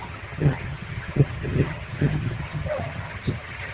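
A child's soft footsteps on wooden balancing logs: a handful of light, irregular thumps as he steps from log to log.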